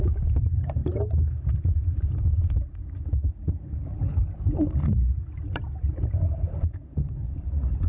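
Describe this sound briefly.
Muffled underwater sound picked up by a submerged camera.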